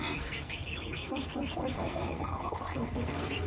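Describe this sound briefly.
Chicks peeping in quick runs of short high notes, faint.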